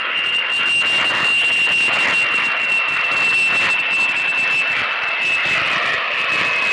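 Jet airliner flying low overhead: a steady rush of engine noise with a high whine that slowly drops a little in pitch.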